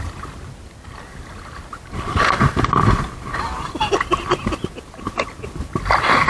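Water lapping and sloshing against a waterproof action camera held at the waterline, with two sharp splashy knocks about two and a half seconds in and a steadier wash of water noise near the end.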